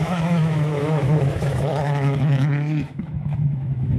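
World Rally Car's turbocharged four-cylinder engine at full revs as the car passes, its pitch rising and falling with the throttle; it drops in level about three seconds in.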